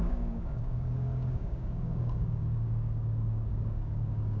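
Toyota GR Corolla's turbocharged 1.6-litre three-cylinder engine and tyre noise heard from inside the cabin while driving on track. The engine note drops about half a second in, then holds steady.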